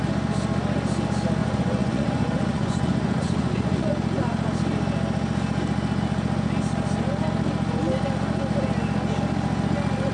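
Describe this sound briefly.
A steady low motor drone with a constant thin whine above it, unchanging throughout, with faint voices underneath.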